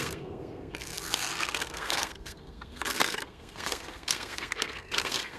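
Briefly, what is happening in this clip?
A sheet of paper crinkling and rustling in irregular bursts as a Spyderco Maxamet folding knife slices through it: a paper-cutting test of the blade's edge.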